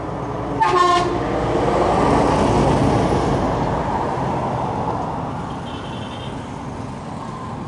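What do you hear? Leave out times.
Road traffic on a city street.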